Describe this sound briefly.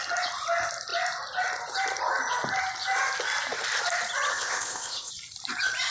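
A flock of ducklings peeping without pause, many short high calls overlapping one another.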